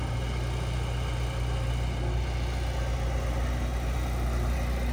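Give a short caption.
Heavy earthmoving machine's diesel engine running steadily with a deep, even drone.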